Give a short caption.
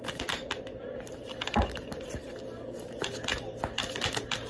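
Tarot deck being shuffled by hand: a run of quick card flicks and snaps.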